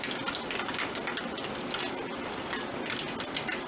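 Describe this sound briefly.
Chicken pieces deep-frying in hot oil: a steady sizzle with constant crackling pops.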